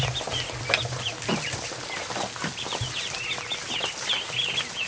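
A barnful of ducklings peeping, a dense overlapping stream of short high-pitched chirps, with a few faint knocks among them.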